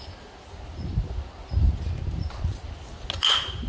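A single sharp ping of a metal baseball bat hitting a pitched ball about three and a half seconds in, with a brief ringing tone after the hit. A low dull rumble comes just before two seconds in.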